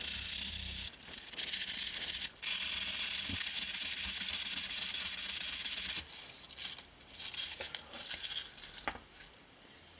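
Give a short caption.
Folded sandpaper rubbed by hand along a steel knife blade, hand-sanding it in runs of back-and-forth strokes broken by short pauses.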